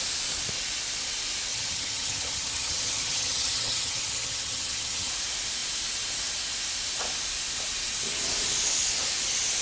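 Scissors trimming resin-soaked carbon fibre twill cloth: quiet, crisp shearing in stretches over a steady hiss, with one sharp click near the end.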